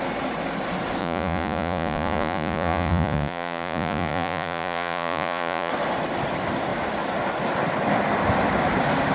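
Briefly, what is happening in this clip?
Engines of the vintage M120.4 'Věžák' and M131.1 'Hurvínek' railcars running as the train pulls away slowly.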